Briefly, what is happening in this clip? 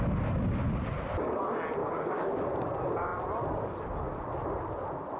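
Boeing F/A-18C Hornet's twin General Electric F404 turbofans running hard in a display pass.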